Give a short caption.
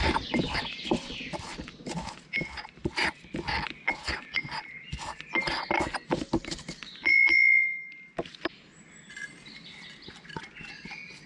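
Ceramic mortar and pestle pounding fresh herbs.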